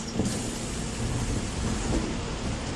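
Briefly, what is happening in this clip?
Seoul Metro 4000-series train with Mitsubishi GTO-VVVF traction running.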